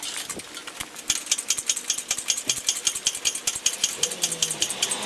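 Engine hoist lifting a hanging engine block: a fast run of light metallic clicks and rattles from the hoist and its chain, several a second. A faint hum comes in near the end.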